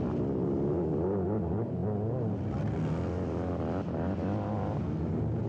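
Engines of several sidecar motocross outfits, four-strokes, revving up and down. Their pitches rise and fall and overlap.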